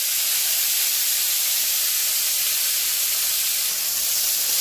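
Boiled, drained leafy greens just added to hot oil in a kadai, sizzling with a loud, steady hiss as the water on the leaves turns to steam.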